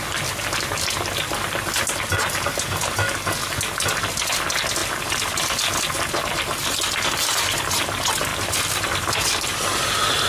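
Water boiling around cabbage leaves in a wide pan: steady bubbling with frequent small pops and crackles. A louder knock comes right at the end.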